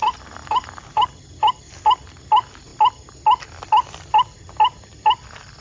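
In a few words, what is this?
waterhen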